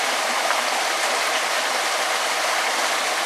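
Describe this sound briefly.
Small forest stream running over rocks: a steady, even sound of flowing water.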